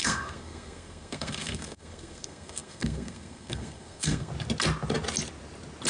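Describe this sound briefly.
Hands squishing and pressing slime, making sticky pops and crackles.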